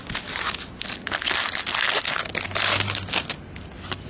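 Foil trading-card pack wrapper crinkling and tearing as it is opened by hand: a run of irregular crackles that stops a little before the end.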